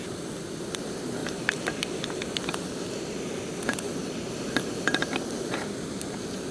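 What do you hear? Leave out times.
Camping gas stove burner running with a steady hum under light clinks and taps of utensils on a steel frying pan.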